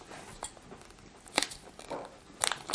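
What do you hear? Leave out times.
Small clear plastic bag of mounting hardware crinkling and rustling as it is handled and opened, in irregular crackly bursts.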